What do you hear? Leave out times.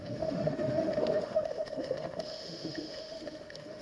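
Scuba diver breathing through a regulator underwater.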